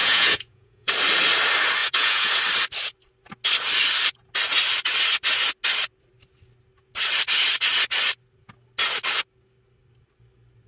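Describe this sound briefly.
Airbrush spraying paint in bursts, each a hiss of air that starts and stops abruptly as the trigger is worked.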